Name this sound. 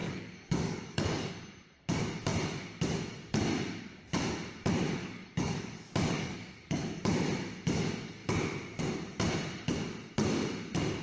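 sword strikes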